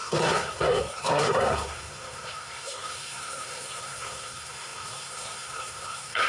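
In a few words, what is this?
cookware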